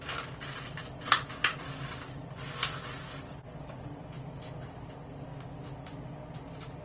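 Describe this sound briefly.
Hands handling and arranging a wig's hair on a mannequin head: brushing, rustling strokes in two spells.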